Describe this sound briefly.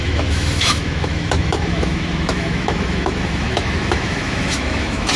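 Metal spatula scraping and tapping on a large flat griddle as bun halves are toasted.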